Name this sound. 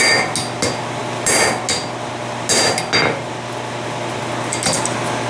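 anvil hammering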